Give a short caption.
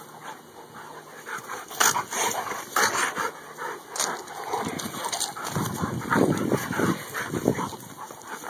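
Two dogs play-fighting: panting and rough play vocalizing, with scuffling and mouthing noises.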